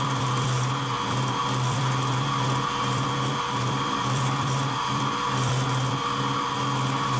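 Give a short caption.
A mini mill's 3/8-inch end mill cutting Delrin plastic in a full-width, 3/8-inch-deep pass at low spindle speed: a steady machining drone and whine, chattering a little.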